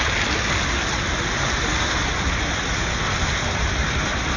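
Coot splashing as it runs across the water surface at the start, over steady rushing outdoor noise.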